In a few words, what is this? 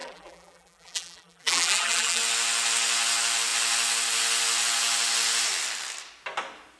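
electric ratchet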